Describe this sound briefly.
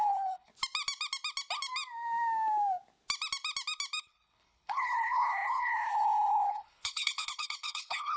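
Chihuahua howling.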